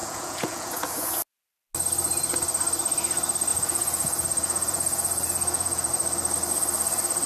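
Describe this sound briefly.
Insects singing.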